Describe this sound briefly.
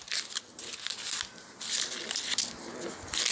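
Sealed pouch of a COVID-19 rapid antigen test being handled and torn open: crinkling and tearing of the wrapper in several short, sharp bursts.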